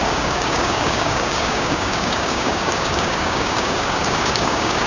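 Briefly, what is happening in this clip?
Pouring rain: a steady even hiss dotted with scattered sharp ticks of drops.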